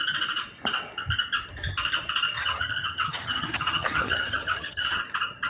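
Birds chirping: a fast, continuous run of high chirps.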